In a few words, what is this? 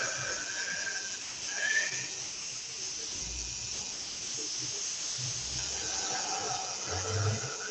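breathing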